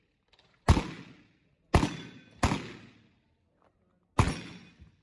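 Four shots from a Smith & Wesson 929 Jerry Miculek 9mm revolver, each a sharp crack that rings out and fades within about half a second. The second and third come close together, and the last follows after a pause of nearly two seconds.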